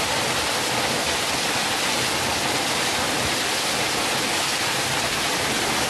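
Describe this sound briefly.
Small waterfall pouring and splashing onto rocks close by, a steady, even rush of water.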